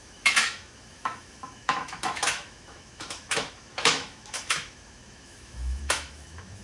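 Handling clicks and clacks on an e-bike's frame, with a small key worked in the frame's key lock: about seven sharp knocks spread over the first five seconds. A low hum comes in near the end.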